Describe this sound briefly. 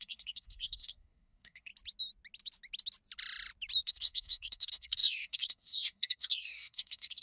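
A canary singing: long phrases of fast, high trills and chirps.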